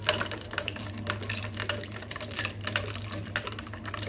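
Metal spoon stirring an iced drink in a glass tumbler: spoon and ice cubes clinking against the glass in quick, irregular clicks, over a steady low hum.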